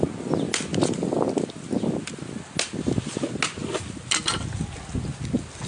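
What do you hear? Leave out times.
Large curved knife cutting up a turkey leg on a wooden chopping block: six sharp knocks as the blade strikes through the meat onto the wood, the last two in quick succession, with softer handling of the meat between them.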